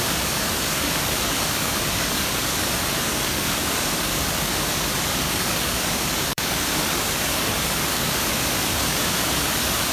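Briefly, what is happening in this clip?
Iguaçu Falls plunging close by.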